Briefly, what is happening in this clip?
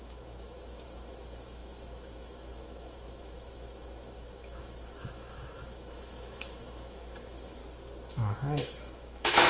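Dull cuticle clippers snipping the ends off rawhide strings.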